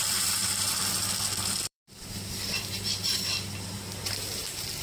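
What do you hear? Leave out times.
Dosa batter sizzling on a hot dosa pan, a steady hiss heard in four short stretches that each cut off abruptly. A low steady hum lies under the first three stretches.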